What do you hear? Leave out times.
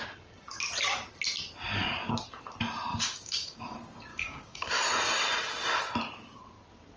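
Hot bath water sloshing and splashing in a bathtub as a person moves in it.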